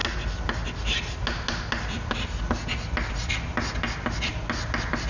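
Chalk writing on a chalkboard: faint, quick, uneven taps and short scratches as letters are written, several a second.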